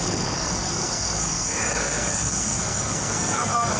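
Steady drone of car engines running slowly on a road, with a steady high-pitched hiss or buzz above it. Voices come in near the end.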